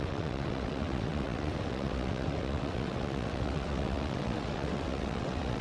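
Steady wash of surf breaking on a sandy beach, with some wind on the microphone.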